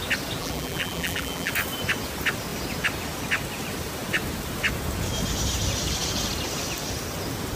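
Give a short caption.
Silver-eared mesia nestlings begging at the nest.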